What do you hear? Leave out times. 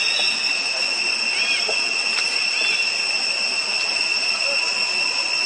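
Steady high-pitched drone of forest insects.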